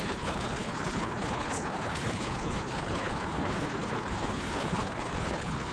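Steady rush of wind over the microphone mixed with road noise from a vehicle travelling along a highway.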